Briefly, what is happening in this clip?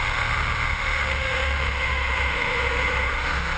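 Sport bike engine at speed on a racetrack, its pitch climbing and dropping as the rider accelerates and slows through the corners, under heavy wind rush on the bike-mounted camera's microphone.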